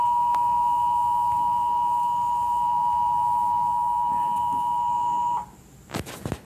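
Emergency Alert System attention signal: a steady two-pitch alert tone from a TV's speaker, held at an even level, that cuts off abruptly near the end. A few brief clicks follow.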